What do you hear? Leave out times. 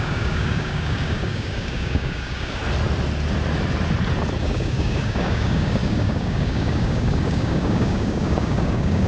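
Wind buffeting the bare microphone of a helmet-mounted GoPro on a moving Honda Click 150i scooter: a steady low rumble, with the scooter's running mixed into it.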